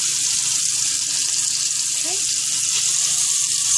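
Skirt steak pinwheels searing in hot butter in a frying pan: a steady sizzle as the meat is pressed down against the pan.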